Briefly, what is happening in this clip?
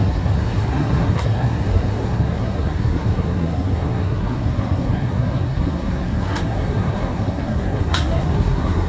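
City street ambience: a steady low traffic rumble with a few faint sharp clicks.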